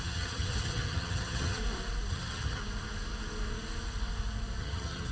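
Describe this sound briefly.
Small quadcopter drone (DJI Mini 3 Pro) hovering and flying, its propellers giving a steady buzzing whine that drifts slightly in pitch, over heavy wind rumble on the microphone.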